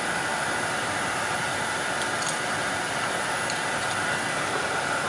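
Steady low hiss of room noise, with a few faint, light ticks of a USB cable being handled around the middle.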